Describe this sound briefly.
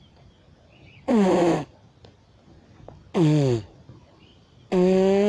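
A boy gagging and retching at a foul taste.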